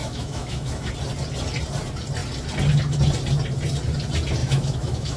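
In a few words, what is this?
water tap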